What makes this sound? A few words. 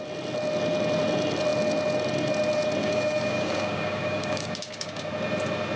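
metal lathe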